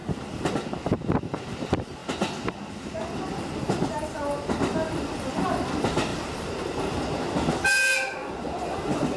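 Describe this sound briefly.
A train running, heard from inside a carriage with open windows: steady rumble and wind noise with wheels clattering over rail joints.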